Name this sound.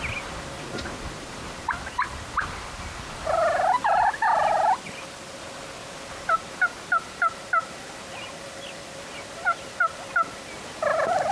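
turkey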